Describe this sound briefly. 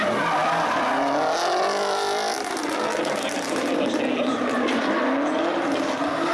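Subaru Impreza's flat-four engine revving hard, rising and falling again and again, with tires squealing and skidding as the car is driven sideways through a timed course.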